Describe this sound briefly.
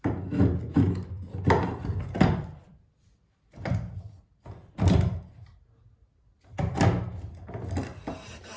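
Handling noise from electrical work on a consumer unit: a few heavy knocks and bumps.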